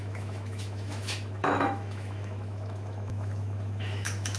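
Kitchenware clattering: one sharp knock of a dish or utensil against a pan about a second in, and a few lighter clicks near the end, over a steady low hum.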